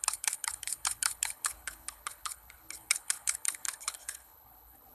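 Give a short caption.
Fork beating raw eggs in a ceramic bowl.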